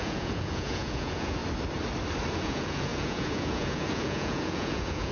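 Stormy Black Sea surf breaking against rocks and concrete slabs in a steady rush, with wind rumbling on the microphone.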